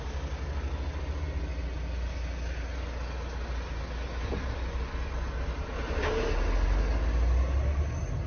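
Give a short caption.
Heavy truck on the move, its engine and road noise a steady low drone.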